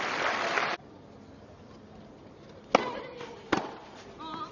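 Crowd applause that stops abruptly about a second in, then tennis rackets striking the ball in a doubles point: a sharp pop for the serve about three seconds in, the return under a second later, and another shot near the end.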